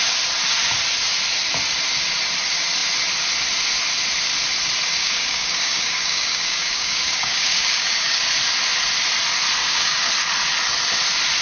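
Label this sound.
frying meat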